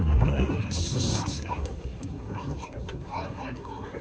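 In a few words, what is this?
wind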